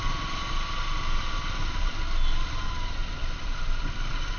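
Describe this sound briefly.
Bajaj Pulsar AS 200's single-cylinder engine running at low street speed, heard as a steady low rumble with road noise in city traffic.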